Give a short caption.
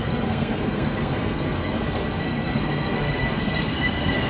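Bucharest Metro train running at a station, a steady loud rumble with a thin steady whine above it and two short bursts of hiss along the way.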